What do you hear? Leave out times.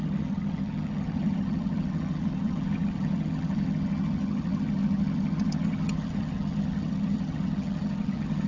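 Mini excavator engine running steadily.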